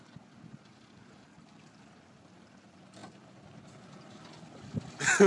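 A man falling backward off a small boat's bow into shallow water: a sudden loud splash with a shout about five seconds in, over low, steady background noise.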